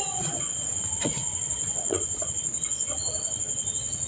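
Insect chirping in a fast, even, high-pitched trill, with a few faint clicks.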